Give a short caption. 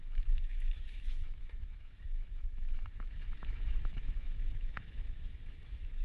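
Cube Stereo full-suspension mountain bike descending a dirt and gravel trail at speed: tyres rolling and crunching over the ground with a steady rushing hiss, wind buffeting the microphone, and frequent short clacks and rattles from the bike over bumps.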